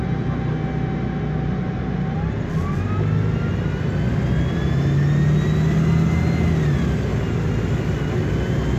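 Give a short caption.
Whine of the Voith DIWA 864.3 automatic gearbox on a MAN Lion's Classic city bus, heard from inside, over the low hum of its MAN E2876 CNG engine.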